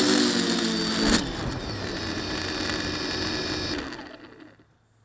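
FPV quadcopter's brushless motors and propellers whirring, with a sharp knock about one and a half seconds in as it settles into the grass. The whir then runs rougher and dies away as the motors spin down and stop near the end.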